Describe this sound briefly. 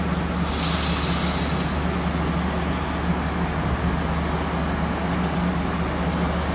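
Stopped LIRR diesel push-pull train with a C3 bilevel cab car idling at a station platform: a steady low diesel hum throughout.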